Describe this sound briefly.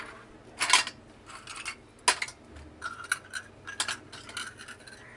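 Sea snail shells dropped one after another into a stainless steel bowl, clattering against the steel and against each other. The clinks come at an irregular pace, some leaving a brief metallic ring from the bowl.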